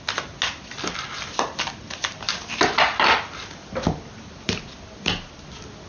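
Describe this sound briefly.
A small deck of baralho cigano (Lenormand-style) cards being shuffled by hand: a string of soft, irregular slaps, flicks and taps of card against card.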